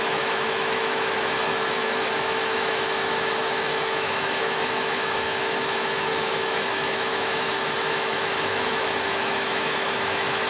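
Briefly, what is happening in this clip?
CNC router spindle running and cutting into a white-faced MDF board, with the dust-extraction vacuum drawing through a hose at the bit. The result is a steady, unbroken whine over a rushing hiss.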